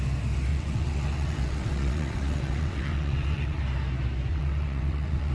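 Truck's engine and road noise while driving: a steady low drone with tyre and wind hiss.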